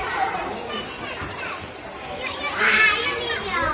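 Children's voices chattering and calling out while playing, with one loud, high-pitched shout about three seconds in.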